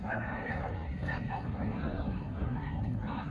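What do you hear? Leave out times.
Voices of people talking in the background, too far off to make out, over a steady low rumble.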